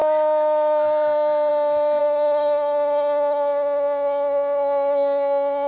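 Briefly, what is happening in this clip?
A commentator's long, held goal call: one unbroken shouted 'Goooo…' at a steady pitch that sags slightly.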